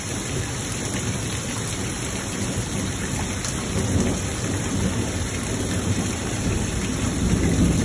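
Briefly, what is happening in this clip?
Thunder.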